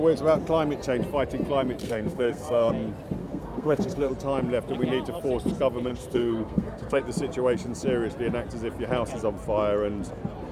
Regent St, Marylebone, London, UK - Extinction Rebellion: Protesters asked Why are you taking part?
Extinction rebels answering the question as to why they were here.
16 April 2019, ~19:00